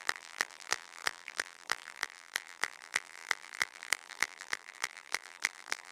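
A banquet audience applauding. One clapper close to the microphone stands out with sharp, even claps about three a second over the spread-out clapping of the room.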